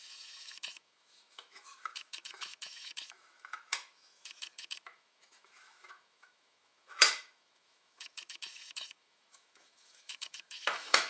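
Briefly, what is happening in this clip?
Small laser-cut plywood boxes being handled: lids and drawers opened and closed, wood sliding and rubbing on wood, with many light clicks and taps.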